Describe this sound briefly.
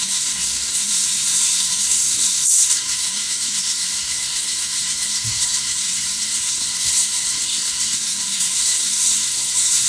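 K'nex toy roller coaster running, a steady faint hiss and hum under it.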